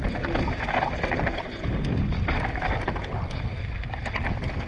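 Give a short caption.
Mountain bike descending a dry dirt and rocky trail at speed: wind buffeting the microphone over the rumble of knobby tyres on dirt and gravel, with frequent knocks and rattles from the bike over bumps and rocks.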